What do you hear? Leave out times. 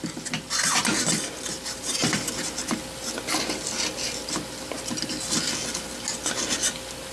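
Small brass model steam engine parts being handled and taken apart by hand on a bench: scattered clinks, scrapes and rubs of metal on metal. The clatters come in a few separate bunches.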